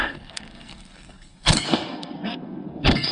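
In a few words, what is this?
pistol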